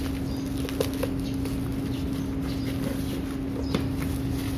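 Plastic courier bag and bubble wrap crinkling and rustling as a package is torn open and unwrapped by hand, with a sharp click about a second in and another near the end, over a steady hum.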